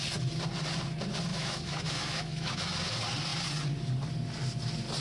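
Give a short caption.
Paper shop towel rubbed and twisted around the inside of a freshly honed engine cylinder bore, an irregular scratchy wiping that cleans out honing oil and grit. A steady low hum runs underneath.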